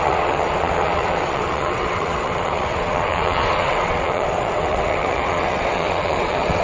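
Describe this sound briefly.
ATR 72-600 turboprop airliner on its landing approach.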